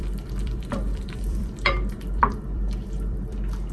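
Wooden spoon stirring cabbage and carrot pieces in a pot of water, knocking against the pot a few times, loudest just under two seconds in and again about half a second later, over a steady low hum.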